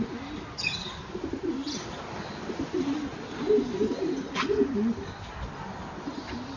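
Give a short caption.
Pigeons cooing over and over in low warbling phrases, with a few short high chirps from a bird now and then.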